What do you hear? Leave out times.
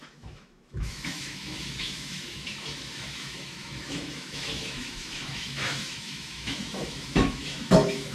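Kitchen sounds.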